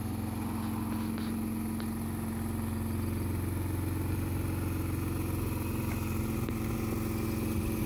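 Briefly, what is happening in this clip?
An engine idling steadily, a low even hum, with a few faint clicks.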